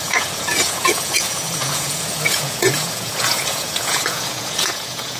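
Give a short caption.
A metal ladle stirring chukar partridge pieces frying in a metal karahi pot.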